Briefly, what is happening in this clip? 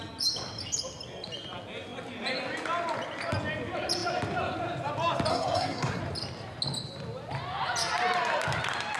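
Live basketball game sound: a basketball bouncing on the court, with indistinct shouting and talking from players and spectators.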